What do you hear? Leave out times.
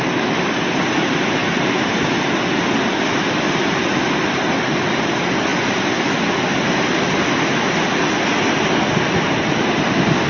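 Ocean surf breaking, heard as a steady, even roar of rushing water without separate crashes standing out.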